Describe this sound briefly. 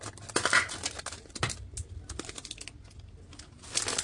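Clear plastic treat bags crinkling and rustling as they are handled and filled, with a few sharp crackles of the plastic.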